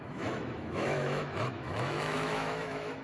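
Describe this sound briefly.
Monster truck engine revving hard, its pitch rising and falling several times in quick succession.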